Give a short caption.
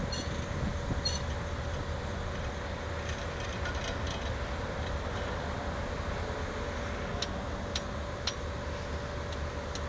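Engine of a track-mounted soil-nail drill rig running steadily.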